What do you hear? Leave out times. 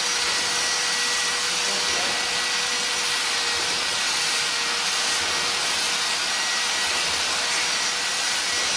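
High-speed 16-station rotary table screen printing machine running.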